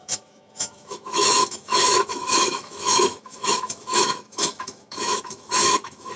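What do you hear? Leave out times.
Oil being rubbed around the inside of an electric cooker's metal inner pan by hand.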